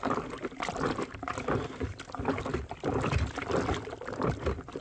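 Wooden stick stirring black walnuts in a five-gallon plastic bucket of water: repeated sloshing and churning surges with short knocks. This is the float-test stage, where bad nuts rise to the top.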